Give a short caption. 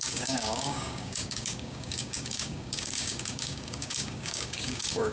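Iron-on plastic covering film crackling in quick, irregular clicks as it is pulled taut and bonded onto a model airplane wing tip with a heat sealing iron, over a steady low hum.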